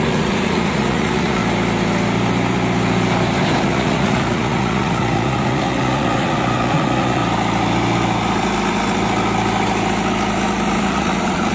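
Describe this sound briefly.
Diesel engine of a JCB 3DX backhoe loader running steadily while it digs and dumps soil, with a tractor's diesel engine running alongside.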